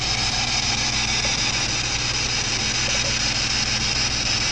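Steady hiss with a low electrical hum underneath: the background noise of the recording in a quiet room, with no other sound rising above it.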